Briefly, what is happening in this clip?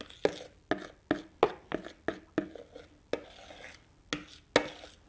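Metal icing spatula scraping and knocking against the inside of a plastic mixing bowl.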